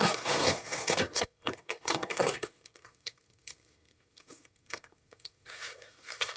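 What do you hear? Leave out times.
Plastic stretch wrap and packing tape on a cardboard box being slit with a box cutter and torn open, with crinkling plastic and rustling cardboard, in several bursts.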